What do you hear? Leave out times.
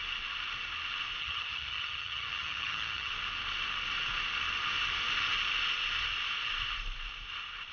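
Wind rushing over a helmet-mounted action camera's microphone as a mountain bike rolls fast over grass, with a steady low rumble and small knocks from the bumps.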